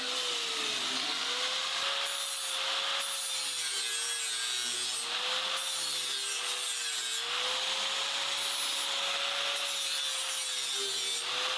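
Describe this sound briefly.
Handheld electric angle grinder grinding sheet metal, its motor tone sagging each time the disc is pressed into the work and rising again as it eases off.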